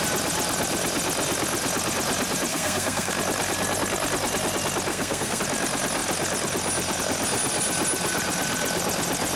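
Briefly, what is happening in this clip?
Bell UH-1H Huey helicopter in flight: the fast, steady beat of its two-bladed main rotor over the whine of its Lycoming T53 turboshaft, the whine drifting slightly up and down in pitch.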